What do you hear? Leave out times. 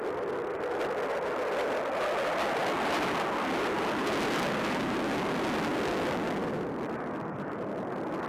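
Eurofighter Typhoon's twin EJ200 jet engines, a loud, rumbling roar.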